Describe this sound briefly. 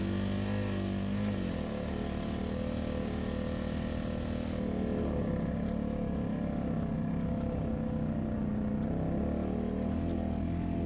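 Quad bike engine idling.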